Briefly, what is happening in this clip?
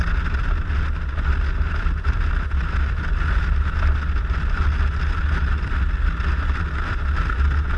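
Steady wind and road noise of a Suzuki Burgman 650 maxi-scooter ridden at speed, with a deep wind rumble on the microphone and the engine's drone underneath.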